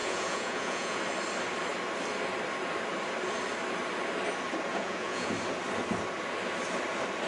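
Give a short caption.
New York City subway train running, heard from inside the car: a steady loud rumble and rattle of wheels on rail.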